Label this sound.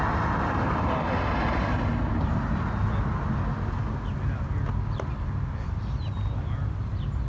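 ambient noise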